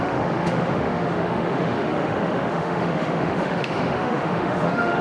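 Steady, indistinct babble of many voices in a large indoor public space, with a few faint clicks.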